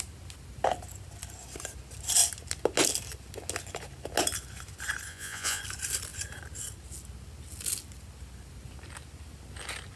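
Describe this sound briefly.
Small plastic items and packaging handled close up: crinkling, tearing and sharp plastic clicks in scattered bursts.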